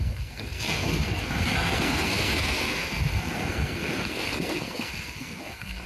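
Wind and water at the shore: a steady rushing noise that swells suddenly about half a second in, then slowly fades.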